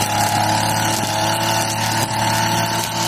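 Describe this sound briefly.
Gasoline brush cutter engine.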